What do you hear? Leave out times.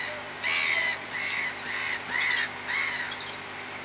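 Birds calling: scattered short chirps.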